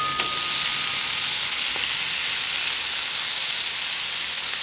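Strips of marinated beef and chicken sizzling on a hot flat-top griddle, a steady hiss. A metal spatula clicks against the griddle at the start, with a short ringing tone, and clicks again near the end.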